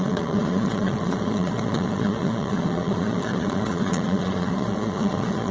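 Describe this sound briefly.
A steady low hum, like a small machine running.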